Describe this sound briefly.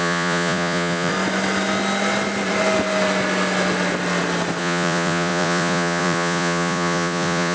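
Suzuki GSX650F's inline-four engine running under way, its pitch rising and falling slowly as the rider accelerates and eases off through the bends, over steady wind and road noise.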